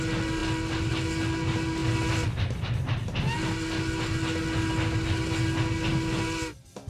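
Steam locomotive whistle blowing two long blasts of about three seconds each, a second apart, over the running noise of the train; the sound drops away near the end.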